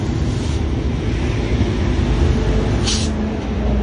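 A short, sharp hiss of compressed air about three seconds in, from the air hose at a motorbike tubeless tyre's valve, over a steady low background rumble.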